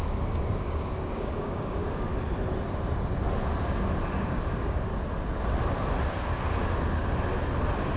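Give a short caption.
Steady outdoor background rumble, heaviest at the low end, with no distinct events.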